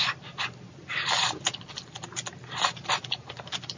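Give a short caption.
Malatang noodles eaten with wooden chopsticks from a small ceramic bowl: several short slurps, chewing, and light clicks of the chopsticks against the bowl.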